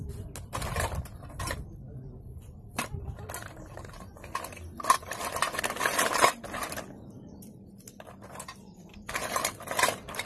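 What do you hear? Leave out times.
Slate pencils clattering and clinking against each other and a stainless steel bowl as a hand stirs through them: a few short bursts of rattling.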